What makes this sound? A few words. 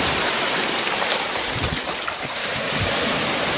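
surf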